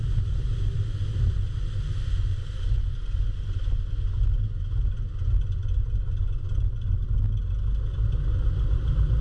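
Floatplane's piston engine and propeller running steadily as the plane taxis on the water, a loud, even low rumble.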